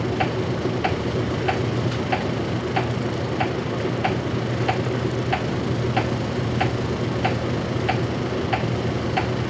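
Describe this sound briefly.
A bus's turn-signal relay ticking steadily over the low hum of the idling diesel engine.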